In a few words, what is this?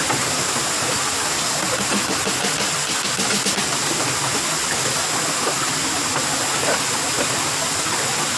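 hammer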